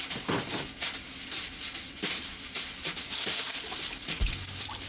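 Broken glass and debris clinking and rattling as someone handles smashed wreckage, with irregular small clicks and a dull thump about four seconds in.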